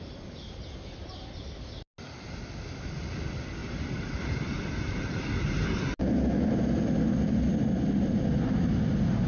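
A metro train rumbling loudly past the platform screen doors from about six seconds in. Before it comes a steady outdoor hiss that grows louder, broken by a short dropout about two seconds in.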